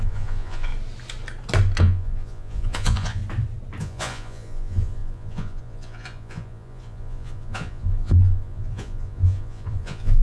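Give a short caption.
Irregular clicks, taps and scrapes of a small metal blade tool prying at the seams of a clear plastic card case, with a few louder knocks, over a low steady hum.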